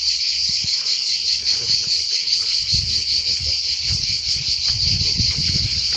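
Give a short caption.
A steady insect chorus: dense high-pitched chirring with a fine, fast pulsing texture.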